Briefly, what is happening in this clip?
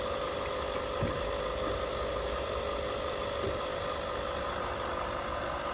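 A steady mechanical hum like an engine idling, holding constant pitch throughout.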